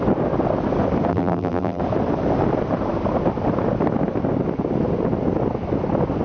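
Wind from the airflow of paragliding flight buffeting the camera's microphone: a steady, loud rumbling rush with no let-up.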